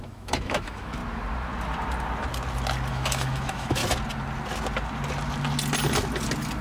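A Jeep's driver door unlatching with two sharp clicks about half a second in. Then a string of clicks and rattles as someone climbs into the seat, over a low steady rumble.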